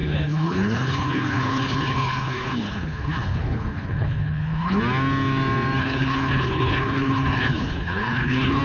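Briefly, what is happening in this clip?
2005 snowmobile engine running hard under changing throttle while being ridden, its pitch rising and falling again and again, with a big rev-up, a dip and a climb back again late on.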